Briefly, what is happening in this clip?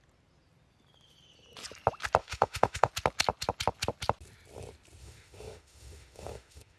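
Soaked dried red chillies crushed with a stone roller on an ammi, a flat grinding stone. Faint scraping and handling first.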